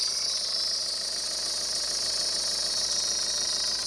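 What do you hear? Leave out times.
Ford Focus 1.8 turbodiesel (C9DB) engine running steadily at idle.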